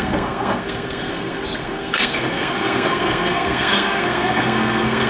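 Colour photocopier starting a copy job: a steady machine hum, a short high beep and a single sharp click about two seconds in, then the hum of the copier scanning and printing grows steadier.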